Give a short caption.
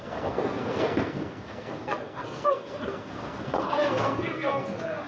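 Bowling alley din: balls rolling down the lanes and pins crashing with sharp clatters, under steady chatter of voices.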